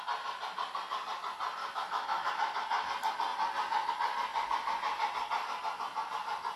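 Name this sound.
model locomotive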